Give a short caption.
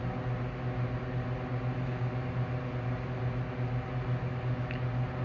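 Steady low machine hum with an even background hiss.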